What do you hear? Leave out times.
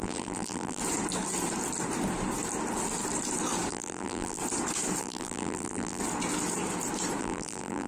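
Bare fingers mixing rice with raita on a steel plate.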